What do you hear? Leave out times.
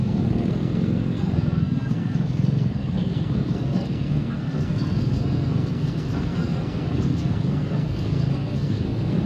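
Honda ADV 150 scooter's small single-cylinder engine running, with road and wind noise, as heard from on the scooter; the sound stays at a steady level.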